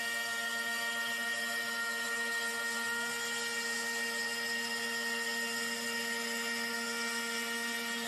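A CNC router's spindle at 12,000 rpm, its bit cutting a shallow profile pass through MDF at a 50 inches-per-minute feed. It makes a steady whine with a slight shift in tone about three and a half seconds in and again near the end, as the cut turns a corner.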